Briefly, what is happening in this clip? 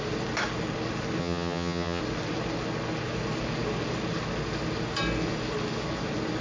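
Apple, sausage and bread-cube stuffing sizzling in a cast iron skillet as it is stirred, with a steady frying hiss and the utensil clicking against the pan now and then.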